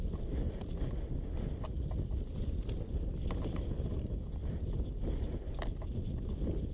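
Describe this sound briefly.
YT Jeffsy aluminium 29er mountain bike descending a steep, rough trail, heard from the rider's own camera: a dense low rumble of tyres over the ground with frequent sharp clicks and knocks from the bike.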